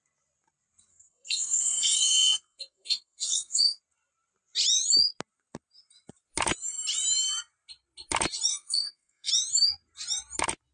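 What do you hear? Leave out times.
European goldfinch singing.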